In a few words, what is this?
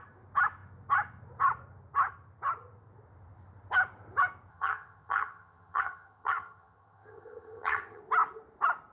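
dog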